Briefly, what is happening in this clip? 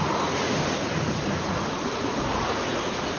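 Concept2 rowing machine's air-resistance flywheel fan whooshing steadily under hard rowing, swelling with each stroke.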